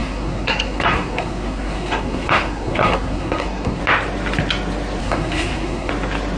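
Plastic dough scraper chopping a small block of butter into cubes, its edge knocking sharply and irregularly on a wooden tabletop about a dozen times.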